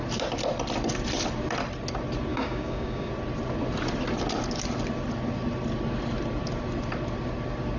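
ALH TDI wiring harness being handled: wires and plastic connectors rustle and click sharply, a cluster in the first three seconds and one more about halfway through, over a steady background hum.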